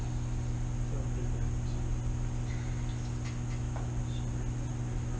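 Steady low room hum with a faint high steady whine, and brief faint murmurs of voices a couple of times.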